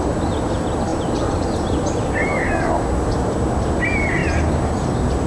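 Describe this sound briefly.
Outdoor lakeside ambience: a steady low rumble and hiss.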